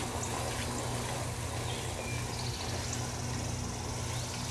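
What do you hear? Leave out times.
Outdoor ambience.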